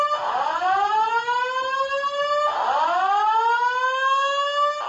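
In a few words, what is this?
fire alarm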